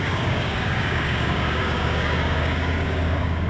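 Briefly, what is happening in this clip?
Four-wheel drives on a gravel track.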